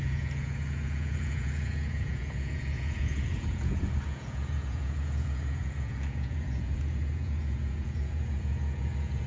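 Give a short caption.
A steady low mechanical rumble with a fast, even pulse.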